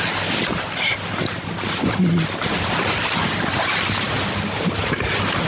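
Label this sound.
room tone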